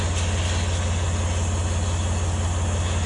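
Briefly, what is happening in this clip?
Oxy-fuel cutting torch hissing as it cuts old weld off a motor grader's blade keeper. The loud cutting hiss comes and goes in spells.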